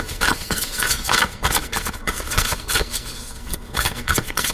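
A deck of tarot cards being hand-shuffled: an irregular run of card slaps and rustles.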